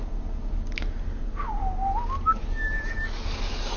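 A person whistling a short phrase: a note that dips, climbs back up, then holds a higher note for about half a second.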